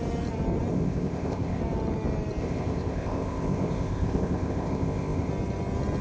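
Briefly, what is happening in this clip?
Yamaha NMax scooter riding at low speed: the engine runs with a steady whine that drifts slightly in pitch as the throttle changes, under heavy wind rumble on the microphone.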